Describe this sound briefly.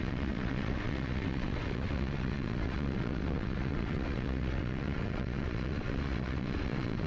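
Yamaha Ténéré 700's 689 cc parallel-twin engine running at a steady road cruise, with no revving or gear changes. Wind noise on the microphone is mixed in.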